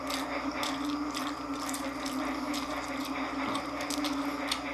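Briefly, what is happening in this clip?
Close-up crunching and wet chewing of crispy deep-fried pork intestine (chicharon bulaklak), a scatter of sharp crackles, over a steady low hum.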